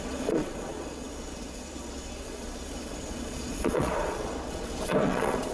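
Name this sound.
clicks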